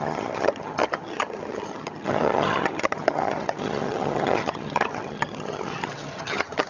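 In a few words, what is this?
skateboard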